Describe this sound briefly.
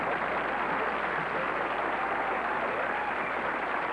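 Studio audience applauding and cheering steadily, a long ovation with no words over it.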